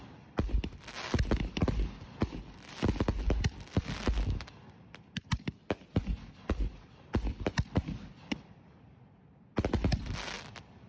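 Consumer aerial fireworks going off: a rapid run of sharp bangs and shell breaks for about five seconds. The bangs then thin out to scattered reports, with a denser, noisier cluster about nine seconds in.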